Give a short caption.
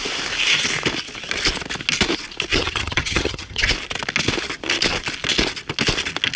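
Snow crunching under a hiker's steps, an irregular crackle throughout.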